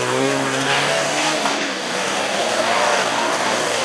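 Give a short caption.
Volkswagen Golf rallycross cars racing, their engines revving up and down as the drivers change gear and lift through the corners.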